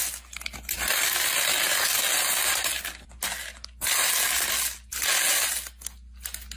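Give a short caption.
Small craft beads being poured into a clear acrylic tray, a rattling rush of beads repeated in about five separate pours with short pauses between.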